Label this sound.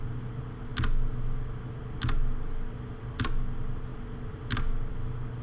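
computer keyboard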